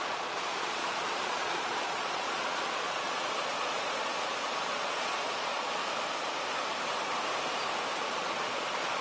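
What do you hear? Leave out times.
Drying blowers of a tepo-auto TP901 tunnel car wash running: a steady rushing of air.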